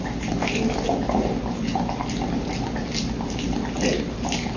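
A husky faintly chewing and mouthing a dumpling, soft irregular clicks and smacks.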